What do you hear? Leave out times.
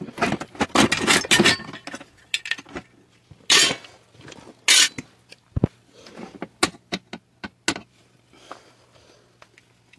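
Thin sheet-metal parts of an Iwatani portable butane stove being handled and pulled apart.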